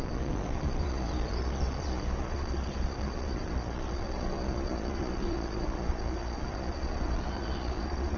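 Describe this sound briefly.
A cricket trilling steadily on one high note.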